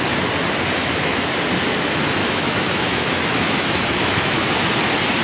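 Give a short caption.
Steady rush of a rocky mountain stream and small waterfall pouring over boulders.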